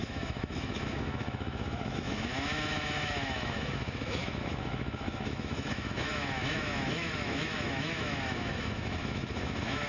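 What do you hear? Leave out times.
Several motocross dirt bike engines running together at the starting gate, idling with repeated revs that rise and fall and overlap.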